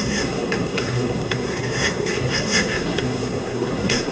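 Knitting needles faintly clicking and ticking as knit stitches are worked, a scatter of soft ticks with one sharper click near the end.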